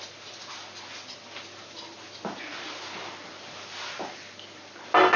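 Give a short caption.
A small dog barking in short bursts.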